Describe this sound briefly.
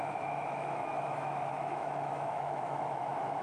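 Chennai Metro train running at speed through an underground tunnel, heard from inside the car: a loud, steady rumble of wheels on rail with a low hum underneath and a faint whine that slowly rises and falls in pitch.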